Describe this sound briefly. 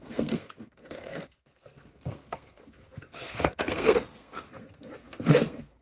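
Cardboard shipping box being torn open, with loud tearing bursts of tape and cardboard, thunks of the flaps, and, after a short pause, more rustling of paper and packaging as the contents are taken out. Quieter scattered handling noises follow, including a paper instruction leaflet being unfolded.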